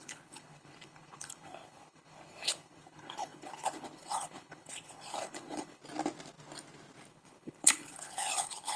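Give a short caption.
A person biting and chewing soft Igloo ice, crisp crunches coming in irregular clusters with short pauses between bites.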